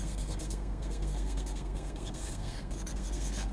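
Felt-tip marker writing on paper: faint scratchy strokes that come and go as each letter is drawn, over a steady low hum.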